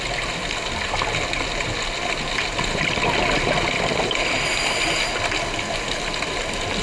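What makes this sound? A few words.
scuba regulator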